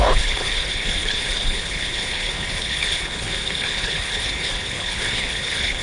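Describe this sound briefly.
Water rushing along the hulls of a sailing kayak catamaran under way, a steady hiss.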